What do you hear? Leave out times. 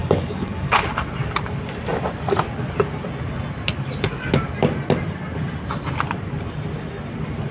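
Scattered sharp taps and clicks, often several in quick succession with pauses between, from metal tile trim being handled and pressed into place along a tiled step edge.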